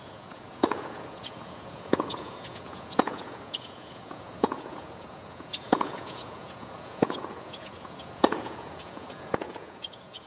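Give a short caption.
Tennis ball struck by racquets in a rally.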